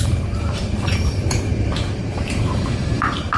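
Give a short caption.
Eating crab by hand.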